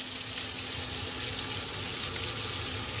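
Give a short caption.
Coated pieces of barracuda (kamasu) sizzling and bubbling steadily as they deep-fry in oil at about 180 °C in a frying pan, with more pieces being laid into the oil.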